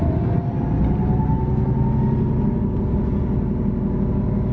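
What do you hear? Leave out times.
Cabin sound of a moving 2019 Nova Bus LFS CNG.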